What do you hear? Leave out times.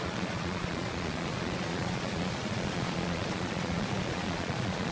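Steady rush of a rocky mountain stream, water tumbling over and between boulders.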